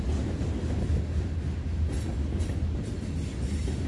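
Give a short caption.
Mixed freight train of covered hoppers, boxcars and tank cars rolling past: a steady rumble and clatter of steel wheels on the rails, with brief high-pitched wheel squeals now and then.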